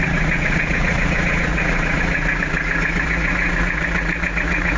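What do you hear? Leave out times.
Toyota Hilux LN106's 2.8-litre 3L four-cylinder diesel idling steadily while it warms up, with an even diesel clatter.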